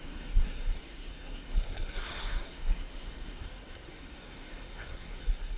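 Wind buffeting the action-camera microphone in uneven low gusts over the steady wash of surf on the beach, with a brief louder rush of breaking water about one and a half seconds in.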